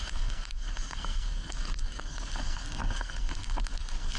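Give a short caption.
Wind and water rushing past a windsurfer's board-mounted camera as the board picks up to planing speed in a hail squall, with a dense crackling patter of hail and rain.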